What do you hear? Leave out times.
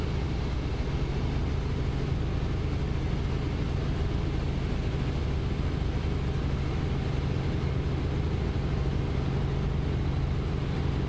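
Robinson R44 helicopter heard from inside the cockpit in flight: the steady drone of its six-cylinder Lycoming piston engine and rotors, a strong low hum that holds one pitch under a constant rushing noise.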